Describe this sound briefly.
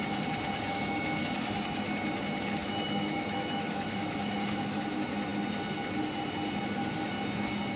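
A4 cut-size paper cutting and packing line running: a steady mechanical drone with several held tones, and occasional light clicks and ticks from the moving parts.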